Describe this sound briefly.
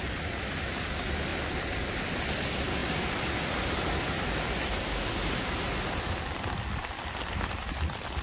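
Heavy rain pouring onto streets and standing floodwater, a steady hiss.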